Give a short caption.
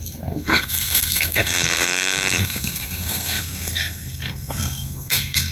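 Pug whining while it plays rough.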